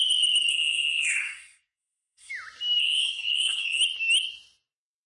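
Common iora (cipoh) singing: a long, slightly falling whistle that drops away sharply at its end, then after a short pause a quick falling note and four short upturned whistled notes in a row.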